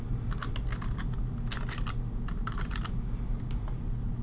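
Typing on a computer keyboard: irregular key clicks, a few a second, over a low steady hum.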